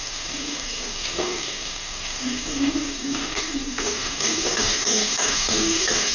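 Chopped onions and curry leaves sautéing in oil in a metal kadai with a steady sizzle. From about three and a half seconds in, a steel ladle stirs them, scraping and knocking against the pan several times.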